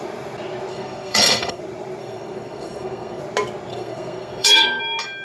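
Kitchenware being handled at a stove: a sharp clatter about a second in, then a louder clink near the end that rings briefly like struck metal or enamel. A steady low hum runs underneath.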